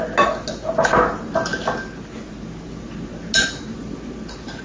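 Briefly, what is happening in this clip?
A plastic spoon tapping and scraping against a ceramic bowl while stirring melted butter and herbs: a cluster of clinks, a single tap.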